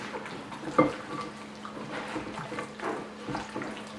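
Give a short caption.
Gloved hands squelching and squishing raw chicken legs in a sticky soy-and-spice marinade in a glass bowl, in short irregular wet strokes.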